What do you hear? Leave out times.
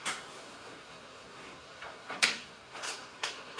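Scattered clicks and knocks of hand tools and bolts as a fiberglass hood is bolted onto its hinges.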